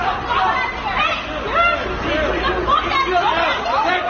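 A crowd of people outdoors, several voices shouting and talking over one another with no single voice standing out.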